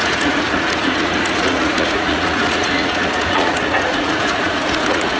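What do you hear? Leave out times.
O scale model passenger train rolling by on its track: a steady rumble and whir of wheels and motor.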